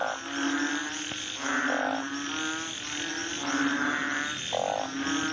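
Several frogs croaking in a chorus: pulsed, rattling calls repeat about once a second over a low held note, with another shorter croak every two to three seconds.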